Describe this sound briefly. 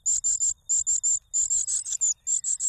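Nestlings, a cuckoo chick among them, begging in the nest.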